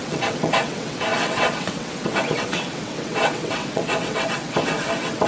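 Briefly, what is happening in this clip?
Pencil writing on paper, close up.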